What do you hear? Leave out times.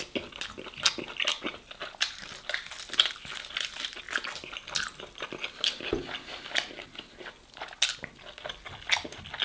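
A man biting and chewing smoked beef short rib meat, with many short, irregular mouth clicks and smacks.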